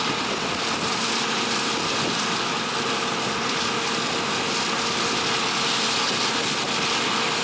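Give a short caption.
1978 John Deere 6600 combine harvesting corn: the engine and threshing machinery run steadily with a constant hum under a dense mechanical rush.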